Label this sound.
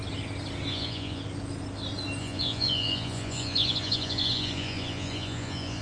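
greenfinch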